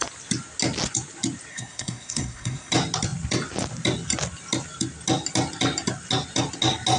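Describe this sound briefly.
Wooden pestle pounding chopped ginger in a stainless steel tumbler.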